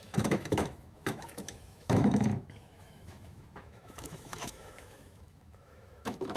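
Hand tools and engine parts knocking and clattering in short, irregular bursts, the loudest about two seconds in, as the serpentine belt is worked off the alternator pulleys.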